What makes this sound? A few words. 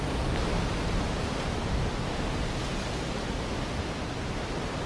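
ocean surf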